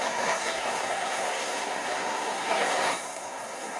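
Steady hiss of a gas soldering torch flame heating a silver knife-handle ferrule while silver solder is run into the seam. The hiss drops a little about three seconds in.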